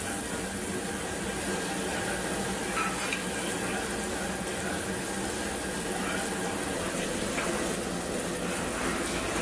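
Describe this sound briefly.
Pork sizzling on a tabletop barbecue grill over a steady low hum.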